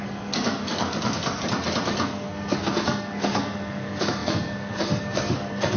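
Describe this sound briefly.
Air-suspension crimping machine humming steadily, with irregular clicking and clattering as its die parts are handled.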